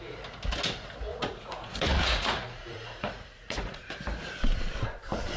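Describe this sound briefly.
Doors opening and shutting with knocks from the handheld phone: a run of separate thumps.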